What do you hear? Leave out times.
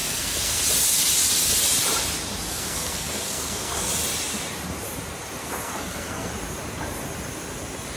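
C62 steam locomotive moving slowly under its own steam, with irregular low rumbling and knocks from the engine.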